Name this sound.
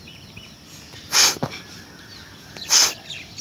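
breathing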